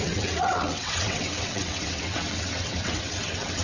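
Tap water running steadily into a bathtub of foaming bubble bath.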